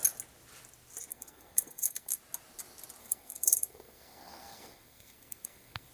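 Small metal screws and a screwdriver being handled: a scattered run of light metallic clicks and clinks, the loudest cluster about three and a half seconds in.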